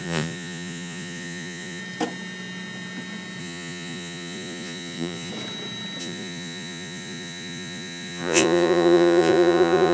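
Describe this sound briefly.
Schweizer 300CBi helicopter cockpit electrics humming with the piston engine not yet started.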